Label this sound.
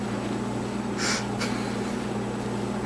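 breathing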